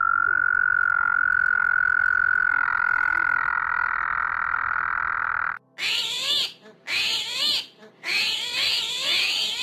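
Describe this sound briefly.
Frog calling.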